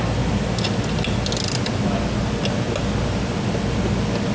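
Small 8mm wrench tightening an acorn nut on a metal fitting: a few light metal clicks and a short rattle of clicks about one and a half seconds in, over a steady low hum.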